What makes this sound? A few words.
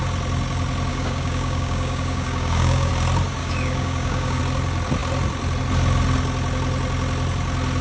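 engine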